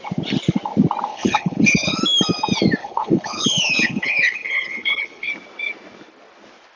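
A bird calling: a few high, harsh calls that fall in pitch, then a run of short notes, over a series of low thumps in the first half.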